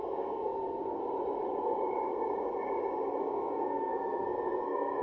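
Metro train running at speed on an elevated track, heard from inside the carriage: a steady rumble of wheels on rails with a faint high whine that shifts slightly in pitch.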